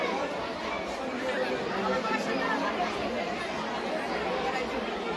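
A large crowd chattering: many voices talking at once in a steady, unbroken babble.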